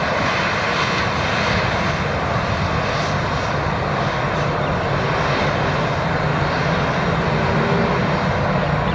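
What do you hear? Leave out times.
Airbus A319 airliner's jet engines running as it moves along the runway: a steady jet rumble and hiss.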